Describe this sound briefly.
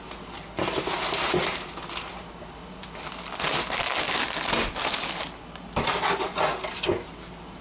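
Clear plastic bag around a football jersey crinkling and rustling in several irregular bursts as it is handled and set down.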